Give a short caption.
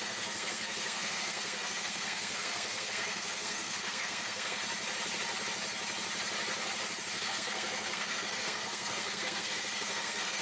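Sawmill saw machinery running, with a steady drone and a high whine.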